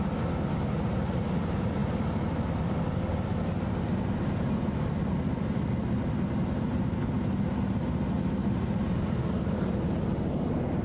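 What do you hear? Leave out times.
Cessna 206's six-cylinder piston engine and propeller heard from inside the cabin, running steadily with cabin and wind noise, while the plane lands and rolls out on a dirt strip.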